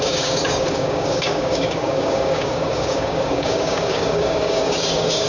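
Lamb bones clattering against a stainless steel pot as gloved hands lift them out and drop them into hot broth with small splashes, a handful of short knocks over a steady kitchen hum.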